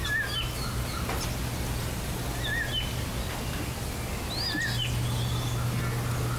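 A bird calling repeatedly, a short chirping call about every two seconds, over a steady low hum.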